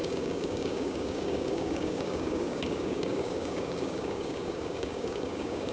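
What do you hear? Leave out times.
A model diesel multiple unit running along the track, heard from on board.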